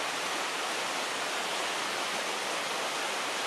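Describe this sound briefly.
River white-water rapids rushing over boulders in a steady, full hiss.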